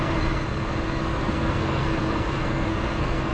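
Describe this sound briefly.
Cabin noise of a Boeing 777-300ER taxiing, heard from a window seat over the wing: the steady rumble of its GE90 engines at taxi power and the gear rolling over the taxiway.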